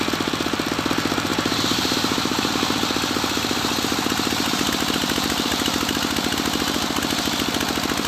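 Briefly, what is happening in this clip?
Homemade engine-driven circular sawmill running steadily while its blade saws a cempaka log lengthwise into boards, a higher sawing whine coming and going over the steady engine.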